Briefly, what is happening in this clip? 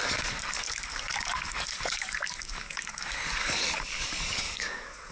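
Water splashing and sloshing in a shallow river.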